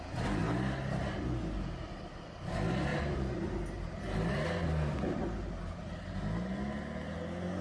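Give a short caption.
Engine of a Pontiac Fiero-based Ferrari F355 replica, just started and standing, being revved again and again.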